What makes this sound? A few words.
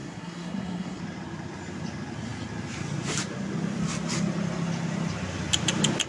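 rumble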